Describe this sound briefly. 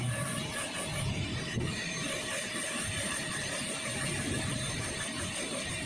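High-speed dental handpiece with a tapered diamond bur grinding a plastic practice tooth: a steady high whine over rough grinding, as the lingual cusp is cut down during occlusal reduction for a full metal crown.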